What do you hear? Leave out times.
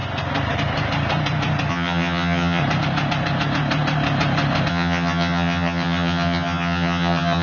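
Vespa two-stroke engine with a Pinasco 177 cylinder kit and lightened flywheel, running steadily just after firing for the first time.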